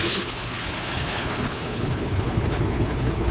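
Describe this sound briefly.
Automatic car wash heard from inside the car.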